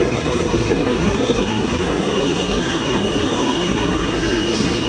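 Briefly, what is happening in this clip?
New York City subway E train of stainless-steel R160 cars running along the platform, a loud steady rumble of steel wheels on rail.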